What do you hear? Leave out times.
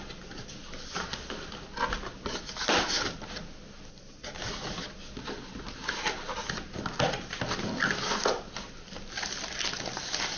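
Cardboard box being opened by hand: flaps and inner packaging rustling and scraping, with a few sharp knocks.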